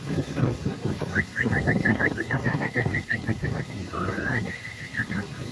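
Low rumble of wind on the microphone throughout. From about a second in comes a fast run of short, high chirping calls, then one rising note midway, then more chirps.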